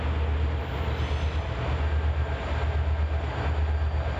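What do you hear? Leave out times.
A pair of EMD GP39-2 diesel locomotives, turbocharged 12-cylinder 645 engines, working a freight train as it approaches, with a deep steady engine rumble.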